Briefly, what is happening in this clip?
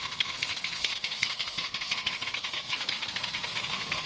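Double-headed 7¼-inch gauge miniature steam locomotives pulling away, with a steady hiss of steam and quick exhaust chuffs, as the loaded passenger cars run past over the rails.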